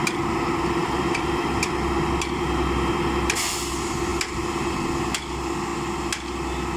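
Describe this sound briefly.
Putzmeister M 42-4 truck-mounted concrete pump running with a steady mechanical drone.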